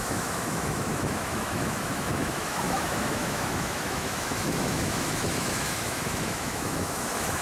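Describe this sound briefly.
Ocean surf breaking and washing up a sand beach in a steady wash of noise, with wind buffeting the microphone.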